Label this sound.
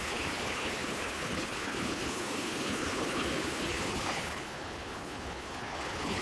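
ocean surf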